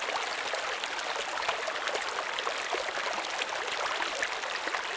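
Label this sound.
water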